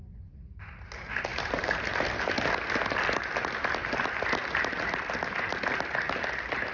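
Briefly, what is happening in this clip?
An orchestra's final chord fades away into the hall's reverberation.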